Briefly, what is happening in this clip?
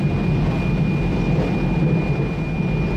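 Seoul Metro Line 1 subway car running at speed, heard from inside the car: a steady low rumble of wheels on rail.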